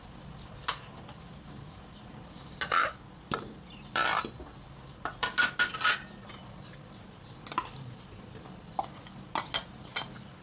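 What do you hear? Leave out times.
Irregular clinks, knocks and short clatters of metal kitchenware: a steel bowl and utensil knocking against a steel wok as fish pieces and pounded paste are tipped in, with no sizzling.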